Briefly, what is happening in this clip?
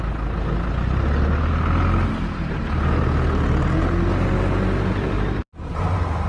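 Truck engine running, revving up and down now and then.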